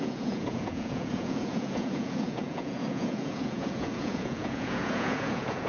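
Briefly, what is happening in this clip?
Passenger train hauled by a diesel-electric locomotive passing close by.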